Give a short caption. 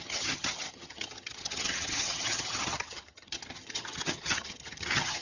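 Brown kraft-paper parcel wrapping being torn and crumpled by hand, in irregular bursts of rustling and ripping.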